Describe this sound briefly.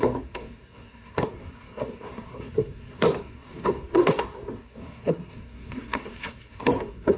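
Hands handling folded terry-cloth hand towels and their paper hang tags: irregular soft rustles and light taps, a dozen or so short sounds.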